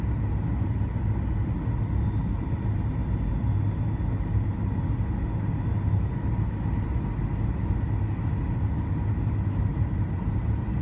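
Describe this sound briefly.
Steady cabin drone inside a Boeing 737-800 descending on approach: low engine and airflow noise from its CFM56 turbofans, with a faint steady whine above it.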